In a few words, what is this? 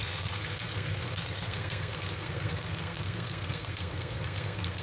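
frying food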